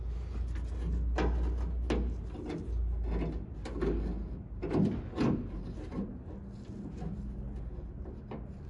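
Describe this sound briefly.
Scattered metallic clicks and knocks of hands working the door latch mechanism and its linkage inside a steel car door.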